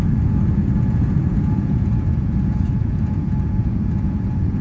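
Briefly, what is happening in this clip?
Airliner cabin noise on final approach: a steady low rumble of airflow and engines with a faint whine.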